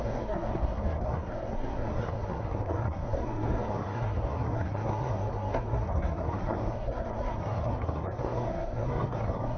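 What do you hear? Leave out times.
Steady heavy rumble aboard a cargo ship in a storm, heard from the bridge: the ship's running and vibration mixed with wind and sea noise, unbroken throughout.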